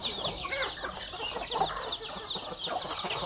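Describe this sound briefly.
A flock of chicks peeping constantly in a dense stream of short, high chirps, with hens clucking underneath.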